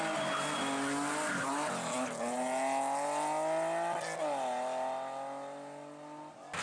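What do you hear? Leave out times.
BMW E30 rally car's engine working hard through a corner.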